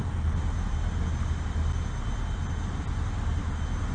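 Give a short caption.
Motor boat underway at speed: a steady low engine rumble mixed with the rush of churning wake water and wind on the microphone, with a faint high whine on top.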